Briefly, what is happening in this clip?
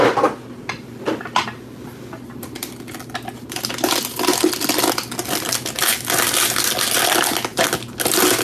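Trading-card box and packs being handled and opened: scattered taps, clicks and rustles of cardboard and wrappers.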